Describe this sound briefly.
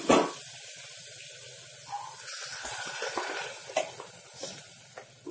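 Soaked rice and tuvar dal going into hot ghee-and-oil tempering in a steel pressure cooker.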